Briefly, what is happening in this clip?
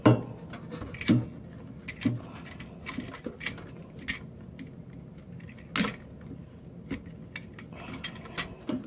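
Irregular plastic clicks, knocks and rattles as a hand twists and pries at the white plastic drain pump housing of a Kenmore top-load washer, trying to pop it off.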